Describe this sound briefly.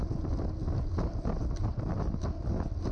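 Heavy wind rumble on a bicycle-mounted camera's microphone while riding along the road, with frequent short clicks and rattles from road vibration coming through the mount.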